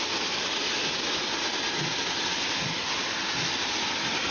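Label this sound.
steam locomotive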